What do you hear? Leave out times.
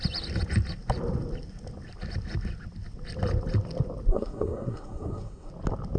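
Water gurgling and sloshing around a diver's underwater camera during a free dive.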